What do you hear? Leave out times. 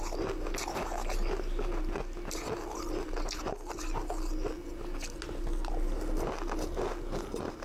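A person eating fluffy shaved ice: many small, irregular crunches as mouthfuls are bitten and chewed.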